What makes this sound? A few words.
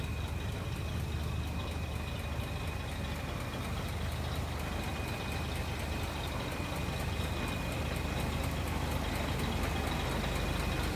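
truck engine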